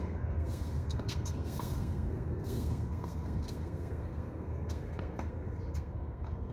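A few scattered sharp knocks of a tennis ball over a steady low rumble.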